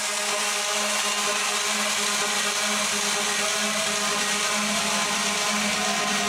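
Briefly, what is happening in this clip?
Techno track playing loud.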